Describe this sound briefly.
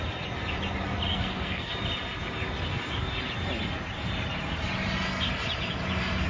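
Distant, steady whine of a Freewing F-15's twin 90 mm electric ducted fans in flight, faint under outdoor background noise and birds chirping.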